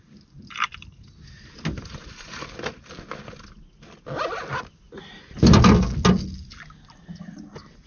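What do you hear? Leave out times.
Fishing-rod and reel handling on an aluminum boat deck: scattered scrapes, clicks and knocks, and stretches of hiss as a lure is cast and reeled.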